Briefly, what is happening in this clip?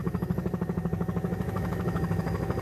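Helicopter running steadily, heard from aboard: a constant low engine and rotor drone with a fast, dense pulsing.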